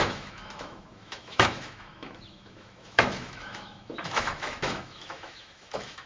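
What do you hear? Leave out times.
A front door being kicked, held by a twisted door chain and a strike plate lock.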